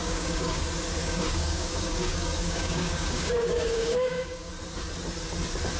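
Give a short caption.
Narrow-gauge steam locomotive heard from the cab.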